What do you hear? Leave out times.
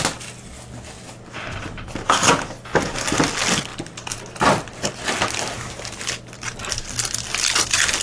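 Plastic wrapping and foil trading-card packs from a Panini Prizm hobby box crinkling and crackling as they are handled, with a pack wrapper torn open.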